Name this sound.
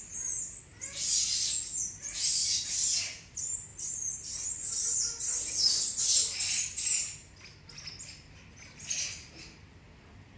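bird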